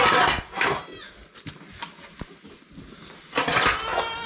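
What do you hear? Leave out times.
Goats bleating: a few separate calls.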